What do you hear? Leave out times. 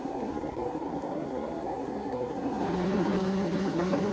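Yamaha YZR-M1 MotoGP inline-four engine with a crossplane crank running steadily.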